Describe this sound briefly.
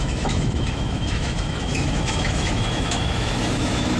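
Kenworth semi truck's diesel engine running as it moves slowly off, towing two belly-dump trailers.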